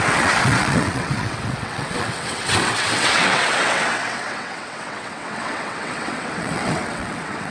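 Rough storm waves surging and splashing under and against houses on wooden stilts, with wind buffeting the microphone. The rush of water swells twice, near the start and again about three seconds in, then eases off.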